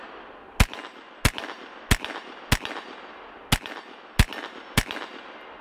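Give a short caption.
Ruger PC Carbine 9mm semi-automatic carbine firing, unsuppressed: a string of about six shots.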